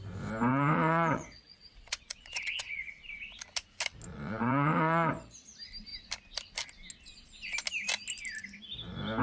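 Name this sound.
cow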